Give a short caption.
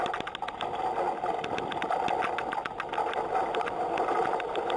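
Noise of a Hurricane 1000 radio-controlled yacht under way, picked up by its own deck-mounted camera: a steady rush of water and wind with many small knocks and rattles.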